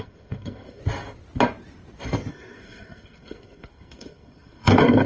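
Small taps and scrapes of a hand and a ceramic plate as chopped jalapeños are pushed off it onto a casserole dish, with a sharp clink about one and a half seconds in. About four and a half seconds in comes a louder clatter and rustle lasting about a second, the loudest sound here.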